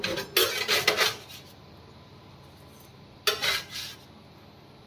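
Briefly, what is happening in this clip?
Metal spatula scraping baked puff pastries off a metal oven tray and setting them down on a plate.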